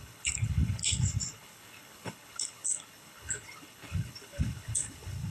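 Eating by hand: fingers mixing and squeezing rice against a ceramic plate, giving scattered sharp little clicks and a few soft low thumps.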